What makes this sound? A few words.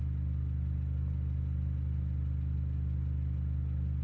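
car engine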